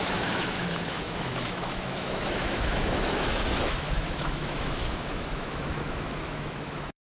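Strong gusting wind buffeting the microphone over surf breaking on the beach, loud and rumbling, as a storm front comes in. It cuts off suddenly near the end.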